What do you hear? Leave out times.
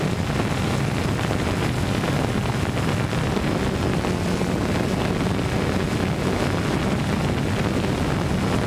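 Camera drone's electric motors and propellers humming steadily, the pitch shifting now and then as it manoeuvres, with wind rushing over the microphone.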